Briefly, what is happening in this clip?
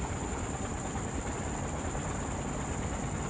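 Steady background noise: an even hiss over a low rumble, with a constant high-pitched drone.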